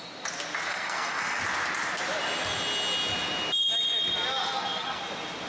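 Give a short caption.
Live sound of an indoor basketball game in a large, echoing hall: a ball bouncing on the wooden court and players' voices over a busy background.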